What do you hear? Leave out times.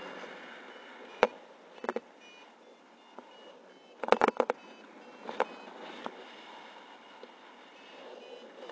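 Airflow rushing over a paraglider pilot's camera microphone in flight, broken by irregular sharp cracks and crackles of wind buffeting, with faint repeated high beeps behind.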